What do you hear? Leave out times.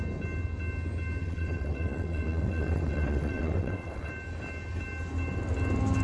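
Freight cars of a BNSF train rolling past close by: wheels rumbling and clattering over the rails, with a steady high-pitched whine throughout.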